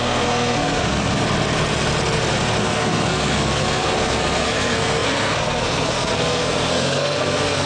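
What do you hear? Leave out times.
Ingersoll-Rand DD-32 tandem drum roller's diesel engine running steadily, its note shifting a couple of times as the machine is driven.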